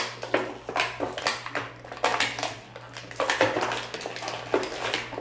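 Clear plastic blister packaging crackling and clicking in quick, irregular snaps as small toy figures are pried out of their moulded tray.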